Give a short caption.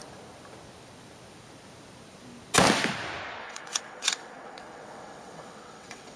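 Romanian Mosin-Nagant M44 bolt-action carbine in 7.62x54R firing four loud shots, each with a short echo.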